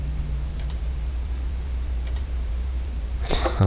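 Two faint computer mouse clicks about a second and a half apart, over a low steady hum; a man starts talking near the end.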